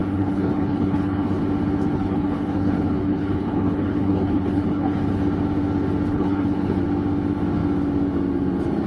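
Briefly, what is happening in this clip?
Cabin sound of a DB Class 641 diesel railcar at speed: its diesel engine is running at steady high revs, a constant drone, over the rumble of the wheels on the rails.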